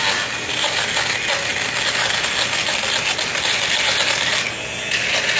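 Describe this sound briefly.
Electric fabric shaver running over a bouclé couch: its small motor whirs while the spinning blades crackle steadily as they cut pilled fuzz and stray fibres from the nubbly fabric.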